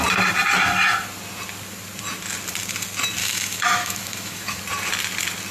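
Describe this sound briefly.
Flat spatula scraping and sliding across a nonstick pan as a dosa is lifted and folded over its filling, with frying sizzle underneath.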